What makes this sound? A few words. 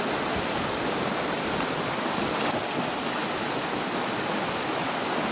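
river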